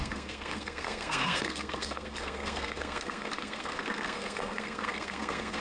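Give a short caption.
Mountain bike rolling downhill on a loose gravel dirt road: tyres crunching over stones, with many small irregular rattles and clicks from the bike.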